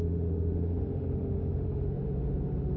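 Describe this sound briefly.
Diesel pickup truck's engine running as the truck moves, heard from inside the cab.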